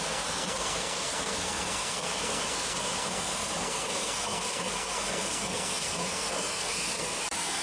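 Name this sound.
steam locomotive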